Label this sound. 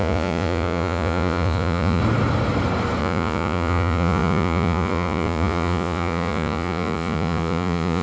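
bus engine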